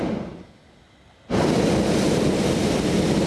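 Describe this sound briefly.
Hot-air balloon's propane burner firing in loud blasts.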